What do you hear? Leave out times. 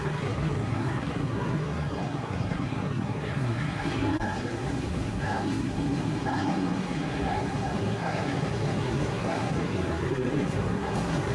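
Street traffic: cars and a van passing close by.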